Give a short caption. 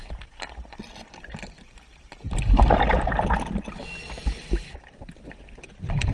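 Scuba diver breathing through an open-circuit regulator underwater, picked up by a GoPro camera: a short hissing inhale.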